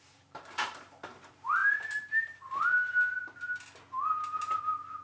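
A man whistles three notes, each sliding up and then held, each a little lower than the one before. A few light clicks come first.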